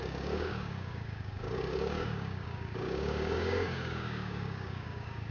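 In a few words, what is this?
motorcycle engine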